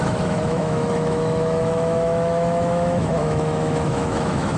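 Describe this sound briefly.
Motorcycle engine heard from the rider's own seat while under way, over loud wind rush.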